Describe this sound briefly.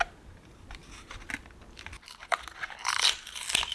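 Plastic packaging crinkling and tearing as hands unwrap a small plastic tape cutter, with scattered clicks.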